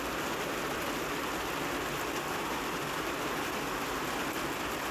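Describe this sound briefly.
Heavy rain pouring steadily onto a flat rooftop, a dense, even hiss of drops splashing on the wet surface.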